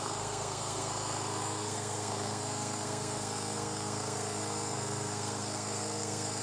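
Yard-Man self-propelled lawn mower's 6.75 hp Briggs & Stratton single-cylinder four-stroke engine running steadily, just after starting right up on fresh oil and gas.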